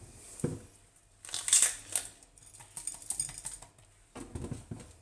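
Fresh green peppers crunching and crackling in several short bursts as their stems and seed cores are pushed in and pulled out by hand, with a few dull knocks against a stainless steel bowl.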